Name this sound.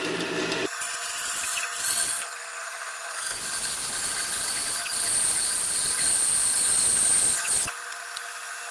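band saw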